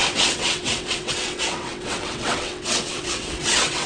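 Paintbrush scrubbing oil paint onto a canvas in quick, short hatching strokes, about four a second, the brush pushed against the lie of its bristles.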